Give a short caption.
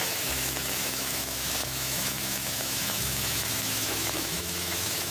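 Chilies frying in hot mustard oil in a kadai, with a steel spatula stirring and scraping against the pan in scattered strokes.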